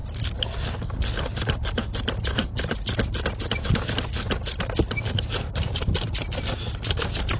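Ratchet wrench clicking in a quick, fairly regular run as it is worked back and forth on a seized glow plug to ease its thread loose.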